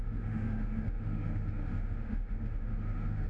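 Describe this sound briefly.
Komatsu PC308 hydraulic excavator's diesel engine running steadily under load as it digs and swings loads of soil into a dump truck, heard from inside the cab.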